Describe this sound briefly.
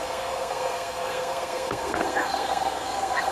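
Birds calling in the distance over a faint steady drone.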